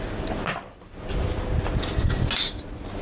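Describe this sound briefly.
Scattered metallic clinks and taps as steel pieces are handled against rebar, irregular and sharp.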